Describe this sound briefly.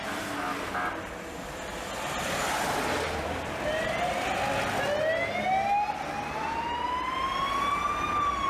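Police car siren sounding as parade cars drive past. It gives two slow wails that rise and fall.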